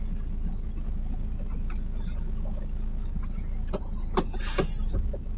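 DAF lorry's diesel engine idling steadily, heard from inside the cab, with a few sharp clicks about four seconds in.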